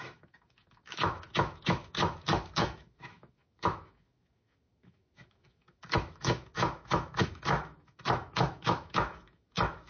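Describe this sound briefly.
Kitchen knife chopping green peppers finely on a wooden cutting board.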